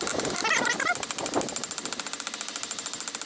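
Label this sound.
hammer and anvil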